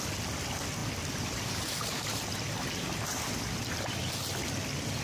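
Shallow creek water trickling, with a few short rustles and splashes as hands pull wet leaves and mud out of the channel.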